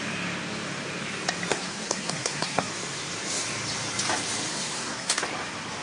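Sharp metallic clinks and knocks, like utensils and bowls being handled at a street food stall. There are about half a dozen in quick succession one and a half seconds in, and a few more near the end, over a steady hum of street traffic.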